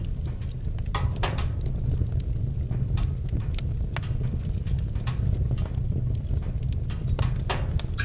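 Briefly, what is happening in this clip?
Wood fire crackling, with irregular sharp pops, a few of them louder, over a steady low rumble.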